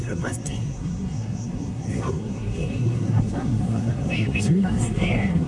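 Car engine and tyres making a steady low rumble, heard from inside the cabin while driving, with people talking over it.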